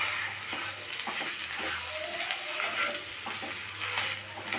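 Wooden spatula stirring and mashing potato dosa filling in a kadhai, with irregular scrapes against the pan over light sizzling from the hot oil.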